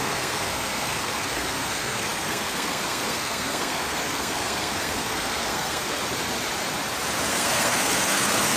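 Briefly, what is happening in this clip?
Amicalola Falls, a tall mountain waterfall cascading over rock ledges, rushing steadily.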